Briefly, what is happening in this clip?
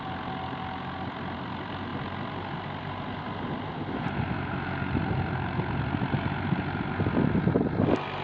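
Fiat 480 tractor's three-cylinder diesel engine running steadily, driving a wheat thresher through its shaft.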